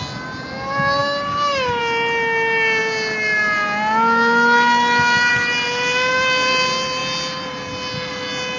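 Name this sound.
RC plane motor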